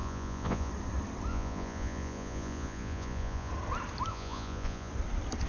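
Steady high-pitched insect drone over a low rumble, with a few short bird chirps, three of them close together about four seconds in.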